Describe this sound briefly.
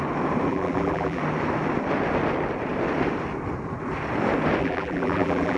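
Steady rushing wind buffeting an action camera's microphone as it moves along a paved path.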